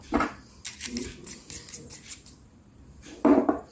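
Light metallic clicking and a fast run of fine ticks as a metal washer is handled and fitted onto the threaded metal valve stem of a TPMS tyre pressure sensor. About three and a half seconds in comes a louder knock as the sensor is set down on the desk.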